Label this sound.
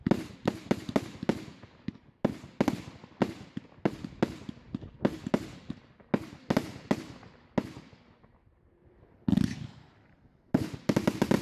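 fireworks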